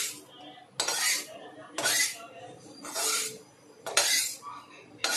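Flat metal spatula scraping the inside of a metal kadai in repeated strokes, about one a second, as crumbly roasted sattu filling is scraped out of the pan.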